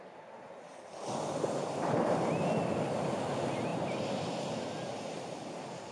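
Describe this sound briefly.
Sea wave breaking on the shore.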